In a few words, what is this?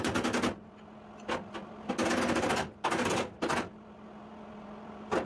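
hammer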